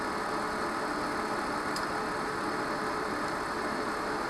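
Steady hiss with a faint constant hum: the background noise of a low-quality webcam microphone.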